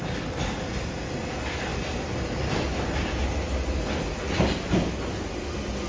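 Paris Métro MF77 train pulling into the station. Its low rumble builds as it nears, under a steady motor whine, and the wheels clack over the rail joints as it passes close, from about four and a half seconds in.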